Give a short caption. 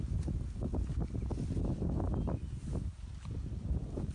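Wind buffeting the microphone in loud, gusty rumbles, with short crackling rustles mixed in.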